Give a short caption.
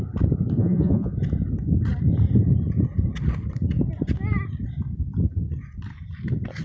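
Small plastic penny-style skateboard rolling on a concrete sidewalk.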